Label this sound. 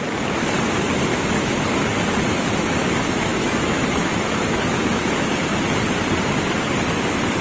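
rain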